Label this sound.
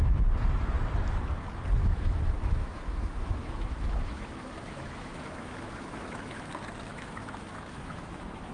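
wind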